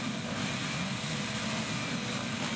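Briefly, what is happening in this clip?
Many racing quad (ATV) engines running together on a start line, a steady, loud engine din.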